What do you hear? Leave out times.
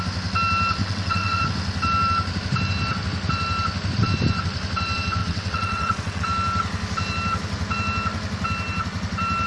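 Snowcat's diesel engine running with a steady low rumble.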